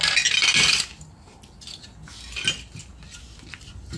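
Light clattering and clicking of hard plastic kit parts being handled: the fan kit's plastic grid base plate is picked up and its AA batteries come out of the battery holder. A dense burst of rattling in the first second, then a few faint clicks.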